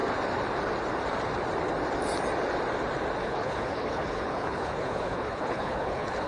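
Water spilling over a small concrete weir, a steady unbroken rushing.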